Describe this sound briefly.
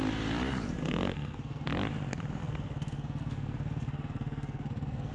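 Dirt bike engine running under way, its revs rising and falling.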